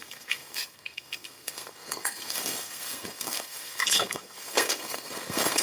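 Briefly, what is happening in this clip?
Irregular clinks, clicks and knocks of things being handled, a few louder than the rest.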